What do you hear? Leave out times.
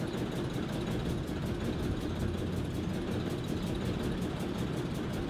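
Two ALCO diesel switcher locomotives, an S7 and an S4, each with a six-cylinder turbocharged 539 engine, idling steadily.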